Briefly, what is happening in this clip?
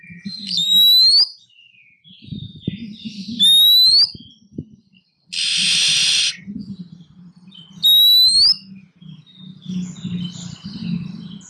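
Oriental magpie-robin calling.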